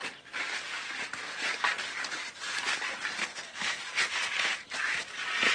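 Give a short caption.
Domestic goat bleating over and over in rough, wavering calls.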